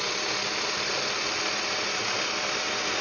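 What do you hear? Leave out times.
9x20 benchtop metal lathe running under CNC control, the four-jaw chuck spinning with a steady high hiss, while the tool takes a facing cut on a steel bracket spacer.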